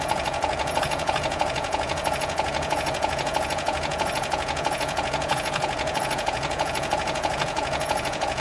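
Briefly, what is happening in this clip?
1936 Alvis engine idling under the open bonnet, heard close up: a steady, fast, even mechanical ticking clatter.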